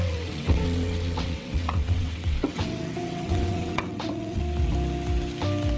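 Pork belly slices and sliced onion sizzling in a hot nonstick frying pan as they are stir-fried with a wooden spatula. There are a few short taps and scrapes of the spatula against the pan.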